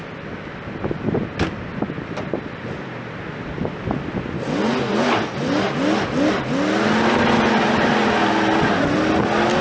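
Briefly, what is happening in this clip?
Old two-wheel-drive Ford F250 pickup's engine revving up and falling back again and again as the stuck truck tries to drive out of soft ground, with a rush of noise during the first and loudest surge.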